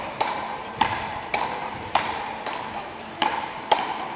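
Wooden frescobol paddles hitting a rubber ball back and forth in a rally, sharp taps about every half second in a sports hall.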